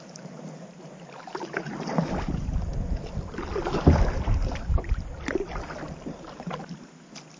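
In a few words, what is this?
kayak paddle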